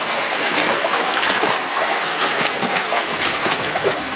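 Steady rushing of a stream, an even hiss of running water.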